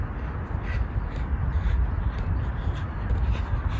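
Wind rumbling on the microphone, with a few faint, light taps of a football being touched on artificial turf.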